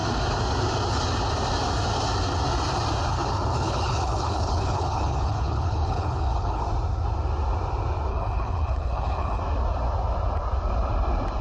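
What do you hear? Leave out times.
Twin jet engines of a Virgin Atlantic Airbus A330 running as it taxis onto the runway: a loud, steady rush with low rumble beneath. The sound softens in the upper range later on as the aircraft turns away.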